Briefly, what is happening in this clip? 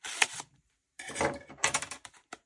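An SSD's cardboard retail box being cut with a knife and torn open, with its plastic packaging rustling.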